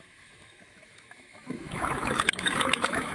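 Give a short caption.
Scuba exhaust bubbles gurgling and crackling underwater: the bubbling tails off into a quieter lull.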